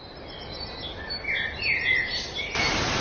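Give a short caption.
Birdsong ambience fading in from silence.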